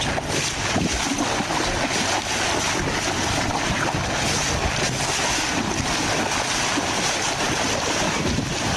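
Wind buffeting the microphone over the steady rush of churning sea water along a boat's hull.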